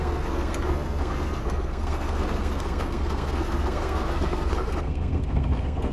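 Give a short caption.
Heavy rain drumming steadily on a car's roof and windows, heard from inside the car.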